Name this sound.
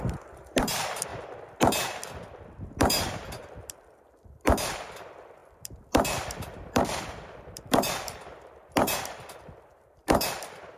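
pistol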